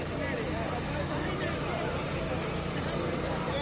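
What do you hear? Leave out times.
A John Deere 5210 tractor's diesel engine running steadily with an even low pulse, under the overlapping voices of a crowd.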